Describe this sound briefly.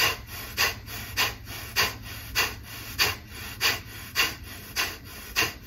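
Kapalbhati breathing.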